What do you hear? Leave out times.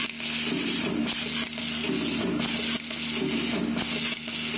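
Fully automatic nylon cable-tie machine at work: a steady hum from its vibratory bowl feeder under a hiss.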